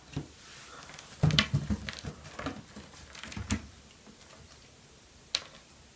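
A kitten's paws on a wooden floor as it pounces on and bats a small pellet: scattered light taps and thumps, a few of them close together about one and a half seconds in.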